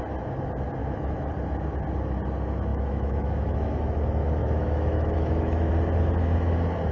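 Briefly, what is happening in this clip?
Motorcycle engine running under way on a twisty road, with a strong low rumble.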